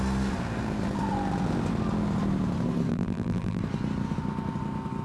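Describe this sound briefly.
Snowmobile engine running under way.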